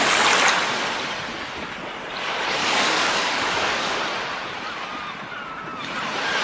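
Ocean surf washing in and drawing back in slow surges, swelling near the start, again about three seconds in, and once more near the end.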